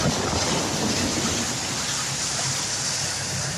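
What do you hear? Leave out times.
A boat under way on a river: wind buffeting the microphone and water rushing along the hull, over a steady low engine hum.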